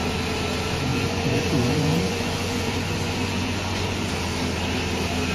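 A steady low machine hum with even noise above it. About two seconds in, a brief faint pitched sound dips and rises.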